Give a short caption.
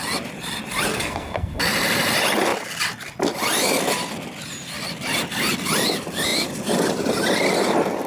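Losi LMT radio-controlled monster truck driving on dirt on a 2S battery: its brushless electric motor whines up and down in pitch with the throttle, over the noise of the tires on the dirt.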